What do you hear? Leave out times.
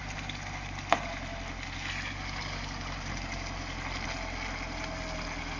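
Mitsubishi Shogun Sport's 2.5 diesel engine running at low revs as it crawls through muddy, water-filled ruts on street tyres, with mud and water sloshing under the wheels; the sound grows steadily louder.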